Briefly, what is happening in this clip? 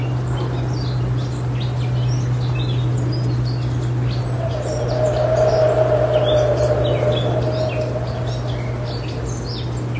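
Wild birds chirping and calling in short scattered notes over a steady low hum.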